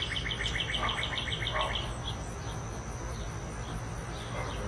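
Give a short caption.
Evening garden chorus.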